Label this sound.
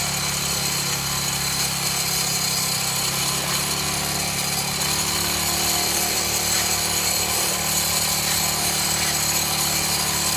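motorcycle engine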